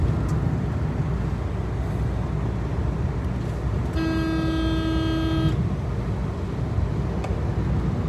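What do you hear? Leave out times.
Steady road and engine noise inside a moving car's cabin.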